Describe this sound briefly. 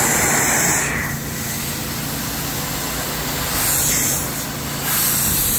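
Air blower running, blasting air over a wet car's paint and glass to dry it. The rush of air rises and falls several times as the nozzle moves over the body, over a steady motor hum.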